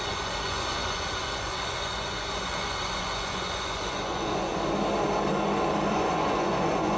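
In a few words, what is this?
steam locomotive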